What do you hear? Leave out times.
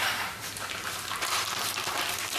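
A plastic ziplock bag holding a milk mixture being handled and squeezed, crinkling and rustling as a steady run of small crackles.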